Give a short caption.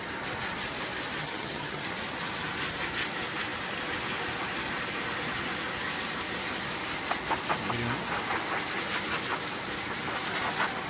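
High-velocity pet dryer blowing a steady rush of air through its hose nozzle, the sound changing slightly as the nozzle is worked through a dog's wet coat.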